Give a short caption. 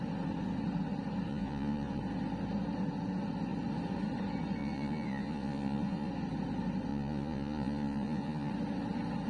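JCB 3DX backhoe loader's diesel engine running steadily at close range, with no marked revving.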